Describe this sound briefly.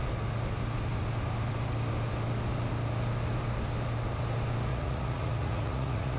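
Honda Rebel 500's parallel-twin engine running at a steady cruise, a low even hum under wind and road noise.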